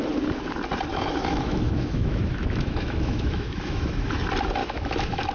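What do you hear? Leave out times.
Mountain bike riding down a trail: tyres rolling and the bike rattling over bumps, with wind rushing over the microphone.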